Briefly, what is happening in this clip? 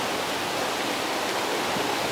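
Steady, even rushing ambient noise with no distinct events.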